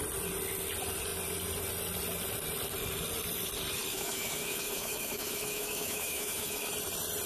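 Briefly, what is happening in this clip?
Larens LSWQB-12 12 V, 180 W DC solar surface pump running steadily with a constant hum, and water from its outlet pipe pouring and splashing.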